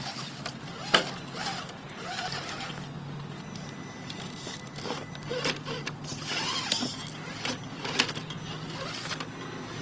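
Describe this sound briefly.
Electric 1/10 scale RC rock crawler, with a 35-turn Holmes Hobbies TorqueMaster brushed motor and hardened transmission gears, whining as it crawls over rocks, with many sharp clicks and scrapes from the tires and chassis on the stone.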